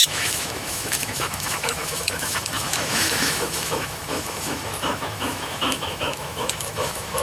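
A dog panting close to the microphone, after a single loud click about a third of half a second in.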